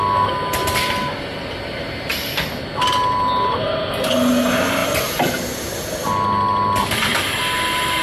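Filling and capping monoblock running: sharp hisses of compressed air and clicks from its pneumatic valves over the clatter of the mechanism, with a steady high beep that sounds on and off four or five times.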